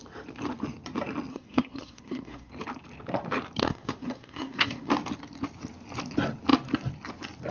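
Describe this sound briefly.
Close-miked wet chewing and lip-smacking of chewy spicy jjolmyeon noodles and pork cutlet, with many small clicks.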